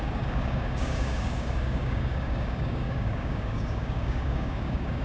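Scania R520's 16-litre V8 diesel running steadily as the tractor-trailer manoeuvres at walking pace, with a hiss of compressed air from the air brakes about a second in, lasting about a second.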